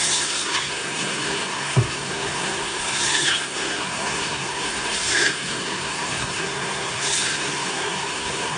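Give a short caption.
Electric meat band saw running steadily while cutting one-inch slices from a beef shank, through meat and bone.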